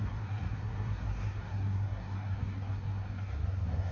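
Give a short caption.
Heavy diesel engines of earthmoving machinery running with a steady low drone, with a couple of short louder swells of noise.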